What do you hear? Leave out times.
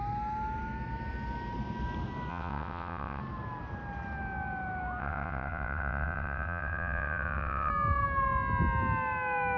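Approaching fire engine siren.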